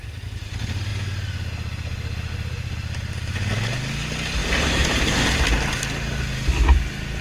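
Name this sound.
ATV engine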